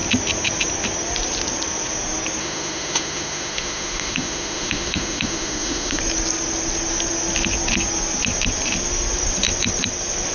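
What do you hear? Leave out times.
Knife chopping shallots on a wooden log: sharp taps in quick runs of several, with pauses between. A steady high buzz of insects runs underneath.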